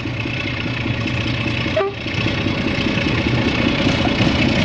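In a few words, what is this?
train horn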